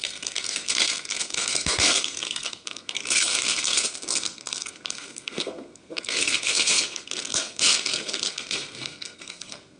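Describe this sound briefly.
Clear plastic wrapping crinkling and rustling as it is pulled off a shotgun microphone, with cardboard packaging handled. Irregular.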